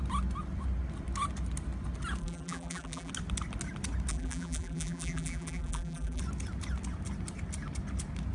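Otter pup suckling from a feeding bottle: quick wet smacking clicks, several a second, with short high rising squeaks now and then, a few near the start and again near the end, over a low steady rumble.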